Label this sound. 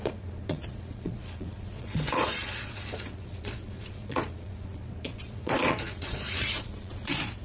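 sewing machine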